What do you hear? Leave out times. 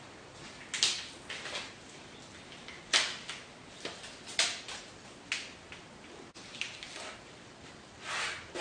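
Hand-handling sounds on a motorcycle fuel tank while a knee pad is fitted: a scatter of short rustles, scrapes and clicks.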